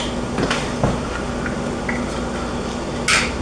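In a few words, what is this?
pots and utensils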